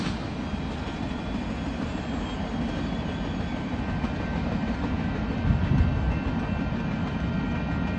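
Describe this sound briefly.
Union Pacific freight cars rolling past at a grade crossing, with wheels clicking over the rail joints.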